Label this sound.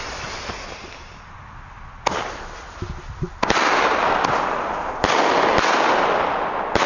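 firework cake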